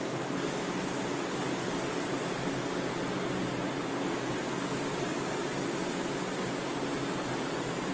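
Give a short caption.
Steady rushing airflow of a paint spray booth's ventilation.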